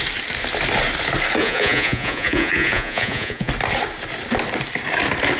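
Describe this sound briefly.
A cardboard Panini Prizm retail trading-card box being handled and opened by hand: irregular crinkling and scraping of the cardboard, with many small sharp clicks and knocks as the flaps are worked open.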